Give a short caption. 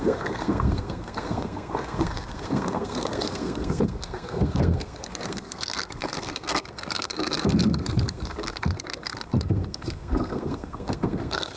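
Cloth rubbing and rustling against the microphone, an irregular run of scrapes and soft knocks with some wind noise.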